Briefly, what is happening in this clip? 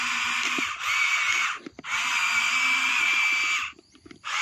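Electric motors of a radio-controlled toy excavator whining as the boom and bucket move, in several stop-start runs: a few short ones.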